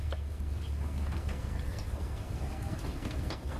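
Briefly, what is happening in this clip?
Pandan rice-flour batter (bánh tai yến) sizzling as it deep-fries in a small pan of hot oil, a dense crackle with scattered pops, over a steady low rumble.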